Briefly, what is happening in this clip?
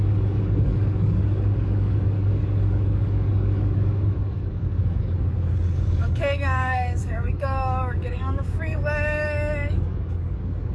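Steady low drone of road and engine noise inside a car cruising at freeway speed.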